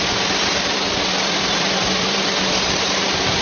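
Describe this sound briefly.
CNC lathe running a face-grooving cut under flood coolant: a steady spray hiss over the machine's hum.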